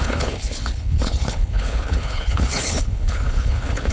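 Axial Capra RC rock crawler climbing a steep rock face: its tyres and chassis scrabble on the stone, with a few sharp knocks and clicks.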